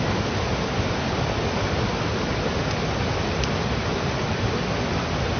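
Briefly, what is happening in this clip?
Shallow stream flowing over rocks and stones: a steady, even rush of water.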